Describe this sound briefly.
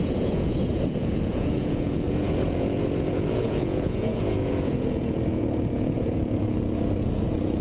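Suzuki DR-Z400S single-cylinder four-stroke engine running under load on a dirt trail, its revs rising and falling with the throttle, heard from a helmet-mounted camera.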